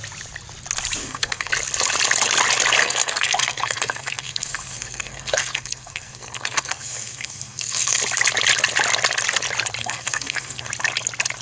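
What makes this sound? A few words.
water splashing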